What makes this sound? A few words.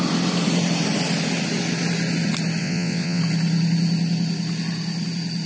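engine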